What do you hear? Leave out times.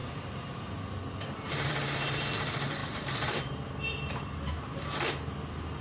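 Industrial sewing machine stitching fabric: a steady motor hum.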